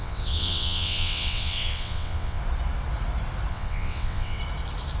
all the mornings of the ... - jul 8 2013 monday 07:03
Maribor, Slovenia, July 2013